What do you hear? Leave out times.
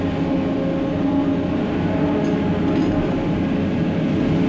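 Ship's deck cranes working clamshell grabs: a loud, steady machinery hum made of several tones.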